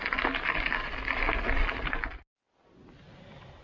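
Mountain bike rattling over a gravel dirt road, with many light, irregular clicks and clinks; the sound cuts off about two and a half seconds in.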